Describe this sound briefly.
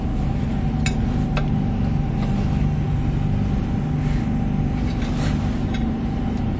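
A few short, sharp metallic clinks, scattered irregularly, as small metal fittings are handled and fitted onto a steel machine frame. Under them runs a steady low hum.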